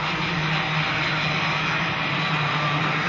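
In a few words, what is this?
racing kart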